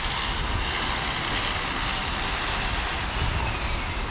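Steady outdoor background noise: an even hiss over a low rumble, with no distinct motor whine.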